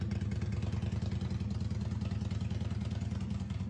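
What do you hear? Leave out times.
Indian Scout Bobber's V-twin engine idling steadily through a Freedom Performance Radical Radius exhaust. The exhaust note is deep and tight, with no revving.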